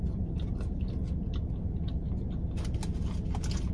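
A person chewing and biting food close to the microphone: a run of small wet clicks and crunches that comes thicker near the end, over a steady low rumble.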